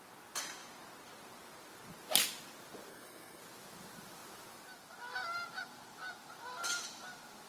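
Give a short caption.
Golf club striking balls off a driving-range mat: five sharp clicks.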